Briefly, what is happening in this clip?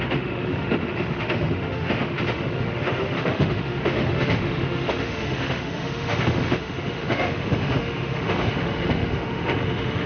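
A train running, heard from inside the carriage: a steady rumble with frequent clicks and clatter of the wheels over the rail joints.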